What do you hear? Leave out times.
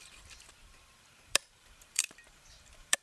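Meat cleaver chopping through a raw black chicken on a wooden chopping block.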